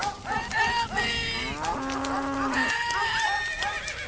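A cow mooing, one long low call about two seconds in, among overlapping higher-pitched animal calls.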